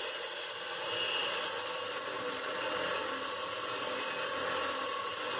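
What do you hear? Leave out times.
Steady hiss of compressed air from a brass nozzle aimed at the cutter while a PM25 milling machine counterbores holes in an aluminium plate.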